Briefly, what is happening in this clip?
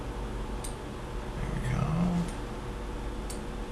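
Scattered computer mouse clicks, about seven in all, over a steady low electrical hum.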